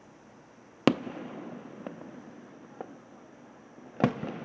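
Fireworks bursting overhead: two loud bangs about three seconds apart, one about a second in and one near the end, each trailing off in a rolling echo, with two fainter pops between them.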